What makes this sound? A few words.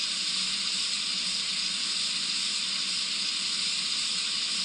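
hiss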